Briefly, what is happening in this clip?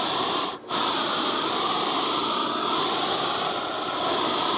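Gas torch fed from a cylinder, burning with a loud hissing rush and a wavering tone.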